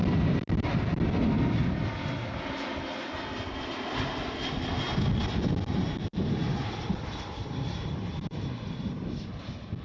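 Jet airliner's engines, a broad rumble with steady whining tones, fading gradually as the plane moves away.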